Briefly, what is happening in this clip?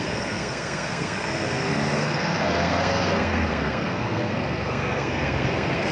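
Steady street traffic noise heard while riding along a city road.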